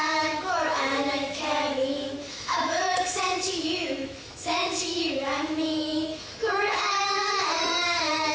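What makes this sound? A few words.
children singing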